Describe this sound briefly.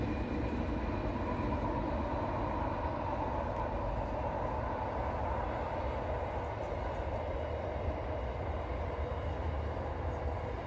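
Freight wagons passing close by, their wheels clattering and knocking on the rails. After a short break, a diesel-hauled freight train passes further off: a low rumble under long, slowly wavering wheel-squeal tones.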